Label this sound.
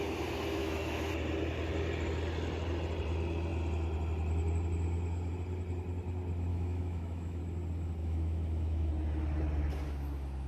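truck engine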